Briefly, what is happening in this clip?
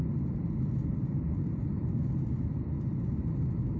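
Jet airliner cabin noise in flight heard from a window seat: a loud, steady low rumble of engines and rushing air.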